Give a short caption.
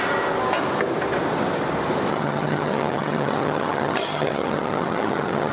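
A long metal paddle knocks and scrapes against the metal rim of a large biryani cooking pot while rice is stirred: several sharp metallic knocks with a brief ringing, over a steady rushing noise.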